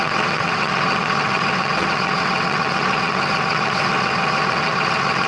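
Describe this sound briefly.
1999 Dodge Ram's 24-valve Cummins diesel running as the truck approaches over gravel, growing louder, with crackling from the tyres on the stones.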